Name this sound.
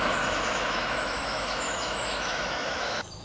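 car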